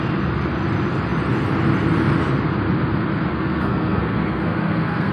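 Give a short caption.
Steady outdoor background noise with a low, even hum. There are no distinct events.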